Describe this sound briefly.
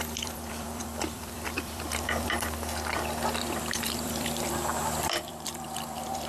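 Close eating sounds.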